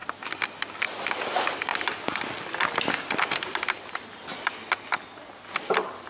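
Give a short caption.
Footsteps on a wooden floor inside a hall.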